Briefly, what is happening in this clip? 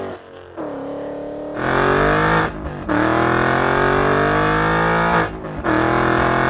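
2015 Ford Mustang GT's 5.0 V8 breathing through Borla long tube headers and a 3-inch Borla S-Type or ATAK exhaust, accelerating and revving hard. The pitch climbs and falls repeatedly through the gears.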